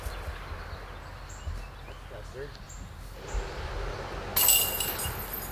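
A thrown golf disc striking the metal chains and frame of a disc golf basket about four and a half seconds in: a sudden metallic clash with jingling that rings on and dies away over about a second. Before it, only faint outdoor background.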